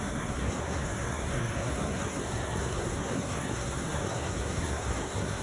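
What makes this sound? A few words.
river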